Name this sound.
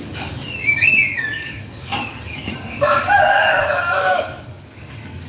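rooster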